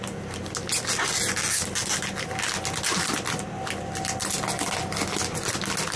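Foil wrapper of a Magic: The Gathering booster pack crinkling as it is torn open and the cards are pulled out, a run of irregular crackles and rustles.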